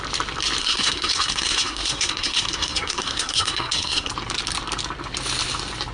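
Stew broth boiling hard in an electric pot: a dense, irregular crackle of small bubbles popping over a steady low hum.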